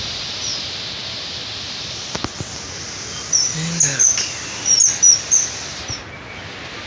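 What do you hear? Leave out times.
Steady rush of storm wind through rice plants and trees, with small birds chirping rapidly in two spells that are the loudest sounds.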